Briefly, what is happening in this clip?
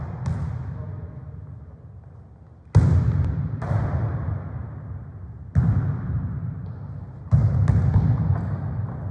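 A football being kicked and bouncing on the wooden floor of a sports hall during a football-tennis rally: about nine sharp thuds at irregular intervals, each ringing on in the hall's echo.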